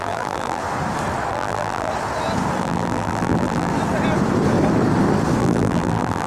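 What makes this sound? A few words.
ambience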